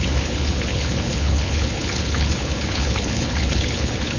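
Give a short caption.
Cubed eggplant frying in hot oil in a nonstick pan: a steady sizzle full of small crackling pops, with a spatula stirring through the pieces.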